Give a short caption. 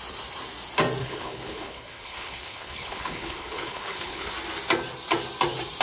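Water squirted onto a hot stainless steel griddle plate, sizzling and steaming, while a metal scraper scrapes and clicks across the steel again and again, lifting off the cooked-on bacon residue.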